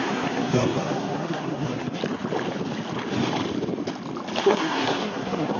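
Wind buffeting the microphone over choppy seawater splashing against the boat's hull.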